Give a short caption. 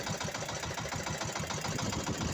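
Small boat's engine running steadily at sea, a rapid, even low beat with no change in speed.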